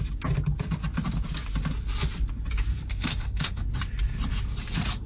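Rummaging through items stowed between a van's front seats: a string of short clicks, knocks and rustles from things being handled and moved, over a steady low rumble.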